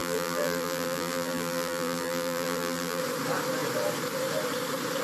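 Audio of underwater camera footage from a fishing line: a steady rush of water noise with a constant hum running under it.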